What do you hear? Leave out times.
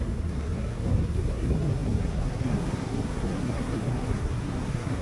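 Street traffic: motorcycles and cars running past in a steady low rumble.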